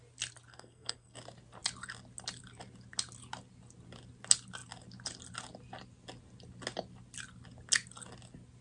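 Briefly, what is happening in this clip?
A person chewing a mouthful of food with the mouth closed.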